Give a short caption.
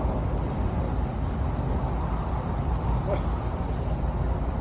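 Crickets chirping in a steady, evenly pulsing high trill over a low outdoor rumble.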